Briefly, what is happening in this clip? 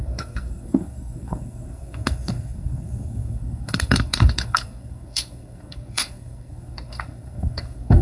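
Light clicks and taps of a small bowl and glass jar being handled and set in place on a table.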